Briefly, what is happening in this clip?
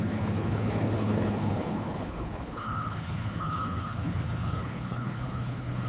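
A string of outdoor recordings cut one after another. First a steady low hum of vehicle engines.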